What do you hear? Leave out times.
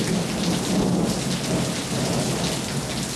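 Steady rain falling throughout.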